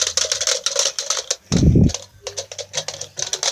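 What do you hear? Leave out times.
Clattering handling noise: rapid clicks and rattles as hands grab and move hard objects and the handheld camera.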